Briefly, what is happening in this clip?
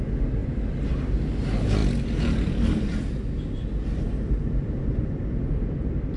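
Car driving along a city road: steady low road and engine rumble heard from inside the car, with a few brief louder rushes of noise.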